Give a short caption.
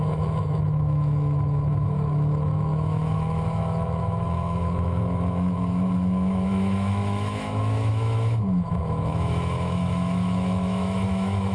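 Dodge Neon SRT-4's turbocharged 2.4-litre four-cylinder heard from inside the cabin under hard acceleration.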